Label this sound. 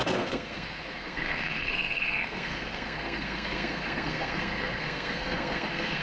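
frog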